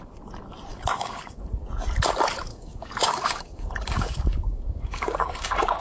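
A small child's feet in water shoes splashing and sloshing through ankle-deep lake water at the shore, a splashing step about once a second.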